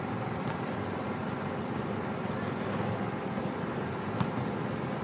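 Steady outdoor street noise like passing traffic, with one sharp knock about four seconds in.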